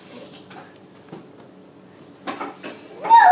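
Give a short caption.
Balloons being batted by hand.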